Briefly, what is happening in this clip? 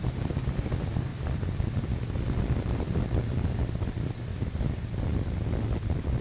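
Triumph Tiger 955i motorcycle riding along, its inline-three engine running under steady wind rush and buffeting on the mirror-mounted camera's microphone.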